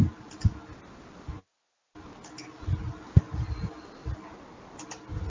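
Scattered clicks and soft knocks of a computer mouse and keyboard being used, picked up faintly by a video-call microphone. The audio cuts out completely for about half a second around one and a half seconds in.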